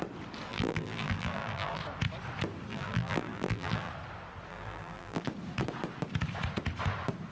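Fireworks display: aerial shells bursting in quick, uneven succession as sharp bangs, with a denser run of bangs in the second half.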